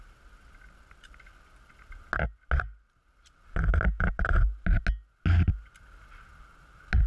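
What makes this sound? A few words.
wind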